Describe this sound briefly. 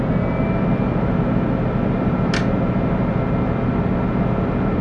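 Replacement cooling fan in a Tektronix 2465 analog oscilloscope running at full speed: a steady, smooth rush of air with no grinding.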